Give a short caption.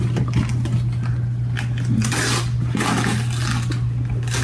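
Wrapping paper and tissue paper crumpling and tearing in short, irregular rustles as a present is unwrapped by hand.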